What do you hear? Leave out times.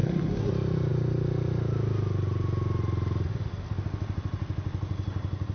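Yamaha R15M's single-cylinder engine, revs falling as the bike slows.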